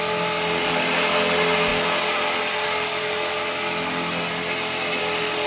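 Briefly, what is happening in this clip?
Blade 450 electric RC helicopter in flight: the steady high whine of its motor and spinning rotor.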